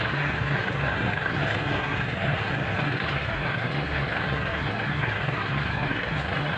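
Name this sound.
diesel engine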